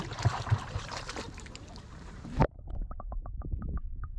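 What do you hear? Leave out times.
Water pouring from a drum into a lake and splashing at the surface right beside a GoPro action camera, with many small clicks of water on the microphone.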